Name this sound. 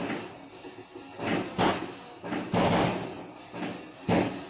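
fireworks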